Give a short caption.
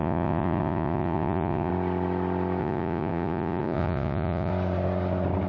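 2015 Ford Focus ST's turbocharged 2.0-litre four-cylinder breathing through a Hooker Blackheart 3-inch stainless catback exhaust, heard from behind the tips while driving.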